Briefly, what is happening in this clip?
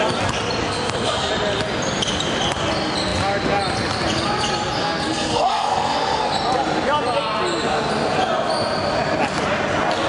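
Basketball bouncing on a hardwood gym floor during a game, mixed with players' voices and calls echoing around a large gymnasium.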